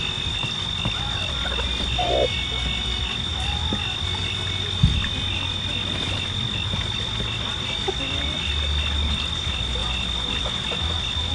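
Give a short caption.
Outdoor chorus of insects and frogs: a steady high-pitched drone with a rapid pulsing trill just below it, over a faint uneven low rumble and a few soft clicks.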